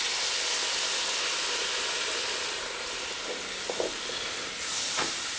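Cola hitting a hot cast-iron Dutch oven of fried onions, peppers and spices, hissing and sizzling into steam as it deglazes the pot. The hiss slowly fades, with a few light knocks of a wooden spoon stirring in the second half.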